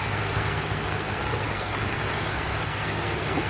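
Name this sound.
hum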